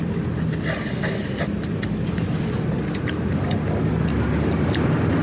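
Chewing and crunching of crispy fried noodles, with scattered sharp clicks of chopsticks against a metal wok and a stronger clink near the end. A steady low traffic rumble runs underneath and grows toward the end.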